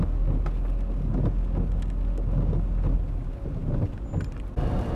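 Heavy rain pattering on a car's windshield and roof, heard from inside the car, over a steady low rumble. Near the end it cuts abruptly to a different, steadier noise.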